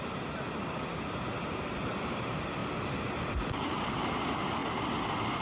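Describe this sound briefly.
Steady rush of pumped, churning water in a water-park rapids channel.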